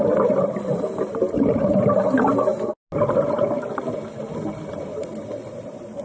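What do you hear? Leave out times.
Scuba diver's breathing heard underwater.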